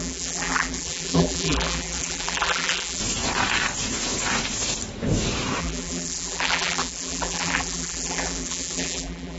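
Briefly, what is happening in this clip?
Crumbled dried soap and starch crunching and crackling under fingers as hands squeeze and rake through the pile.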